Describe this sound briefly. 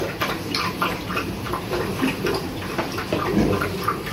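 Pekingese dog lapping water from a bowl.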